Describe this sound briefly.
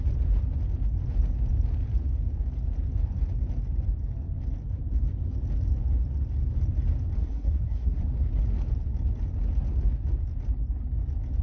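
A car driving.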